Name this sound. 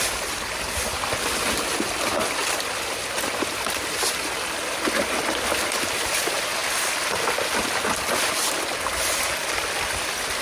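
flowing water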